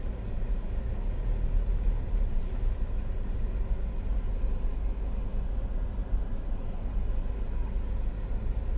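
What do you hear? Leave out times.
Steady low rumble of a Ford EcoSport's engine and road noise, heard from inside the cabin while driving downhill.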